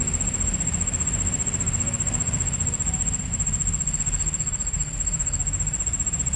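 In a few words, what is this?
whine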